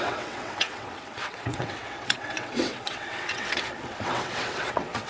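Irregular light clicks and clinks of metal caving gear handled on a rope: a hand ascender and carabiners being unclipped and moved.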